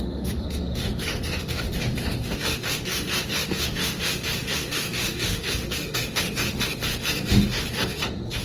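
Spatula stirring hair dye mixed with developer in a plastic bowl: a quick, even scraping of about four to five strokes a second that starts about half a second in and stops shortly before the end.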